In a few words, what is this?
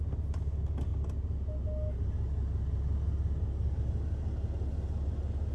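diesel engine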